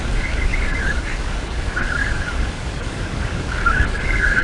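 Wind rumbling on the microphone, with short, high, raspy bursts every second or two.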